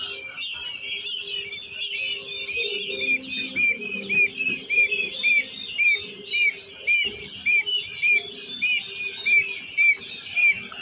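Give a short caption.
A large flock of quail chicks peeping continuously, many short high chirps overlapping into a dense chorus, with a faint steady hum underneath.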